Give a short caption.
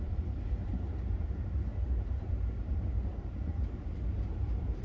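Passenger train in motion, heard from inside the carriage: a steady low rumble of wheels on track.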